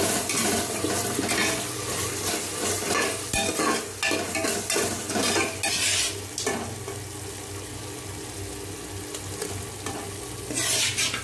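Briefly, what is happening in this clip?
Metal ladle stirring and scraping thick chicken masala in a pressure cooker on the stove, in irregular runs of strokes with short pauses, over a steady low hum.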